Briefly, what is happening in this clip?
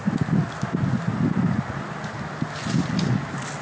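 Footsteps crunching and rustling through dry fallen leaves and mulch at a walking pace.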